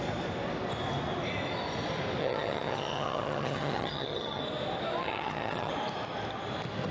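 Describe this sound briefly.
Basketball game play in an echoing gym: a basketball bouncing on a hardwood court, sneakers squeaking, and players and spectators calling out.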